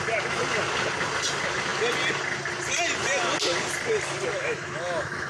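Several voices talking and calling at once, overlapping, over a steady low background hum, with a few sharp clicks or snaps.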